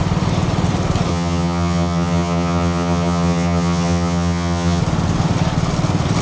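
A motorcycle engine running steadily under way: an even, fast-pulsing drone that holds level throughout.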